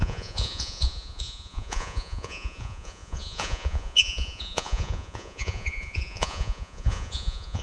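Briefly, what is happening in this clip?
Badminton rally: sharp cracks of rackets hitting the shuttlecock, with trainers squeaking and thudding on the wooden court floor.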